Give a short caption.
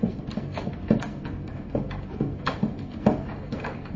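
Irregular small clicks, taps and knocks of a metal wall-mount bracket and its screws being fitted by hand to the plastic back of a flat-screen TV.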